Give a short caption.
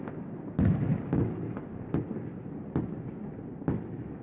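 Aerial fireworks display.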